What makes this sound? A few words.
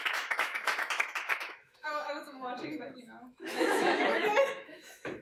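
audience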